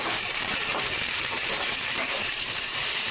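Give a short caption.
Chopped potato, onion and capsicum frying in oil in a kadhai: a steady sizzle with a few scraping clinks of a spatula against the pan.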